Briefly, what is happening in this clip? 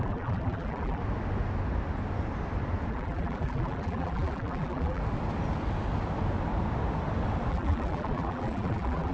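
Steady low rumble of road traffic, a city street ambience.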